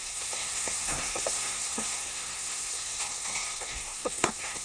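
Steady sizzling hiss of food frying in oil, with a few light clicks or knocks near the end.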